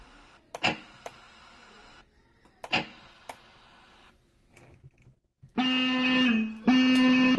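RC sound module for a 1/16 Jeep playing through a small handheld loudspeaker: two sharp bangs, each trailing off in a fading hiss, then two steady blasts of a vehicle horn, the second longer.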